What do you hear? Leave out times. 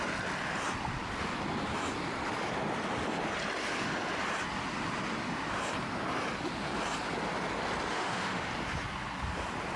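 Small waves washing onto a pebble beach.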